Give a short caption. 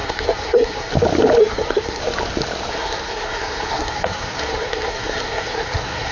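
Underwater sound through a submerged camera.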